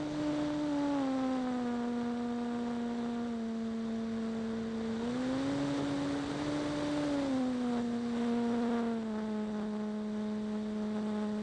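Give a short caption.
Radio-controlled warbird model's motor and propeller in flight, heard close-up from an onboard camera.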